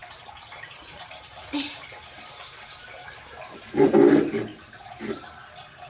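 Water splashing and trickling while a baby is bathed, with a short vocal sound about four seconds in.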